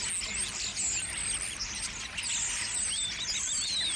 With passing cars, voices and a drony train.
Region Midtjylland, Danmark, 28 September 2022, 17:38